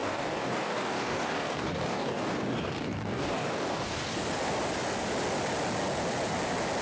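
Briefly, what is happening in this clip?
Freefall airflow rushing over a helmet-mounted camera's microphone.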